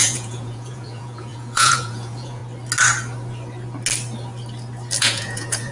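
Snow crab shells being cracked and snapped by hand close to the microphone: five or six sharp cracks about a second apart, the last few coming close together.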